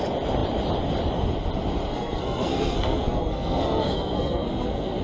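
Steady wind noise buffeting the microphone, mixed with surf washing against the sea rocks.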